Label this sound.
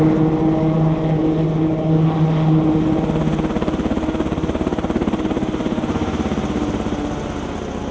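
helicopter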